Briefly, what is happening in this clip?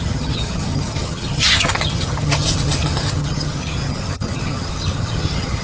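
A page of a thick paper catalogue being turned.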